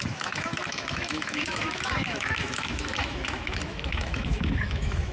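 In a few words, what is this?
voices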